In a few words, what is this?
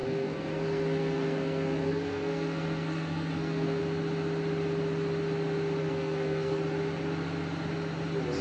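wheel loader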